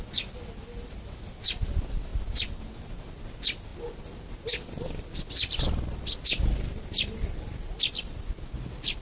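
Small garden songbirds giving short, high chirps, about a dozen of them spaced irregularly.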